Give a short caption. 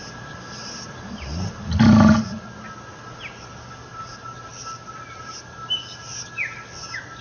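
Outdoor ambience of small birds chirping.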